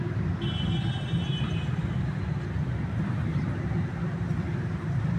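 Steady low rumbling background noise, with a faint high tone briefly about half a second in. No goat call is heard.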